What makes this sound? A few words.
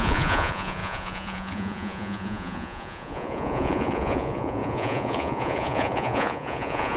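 vehicle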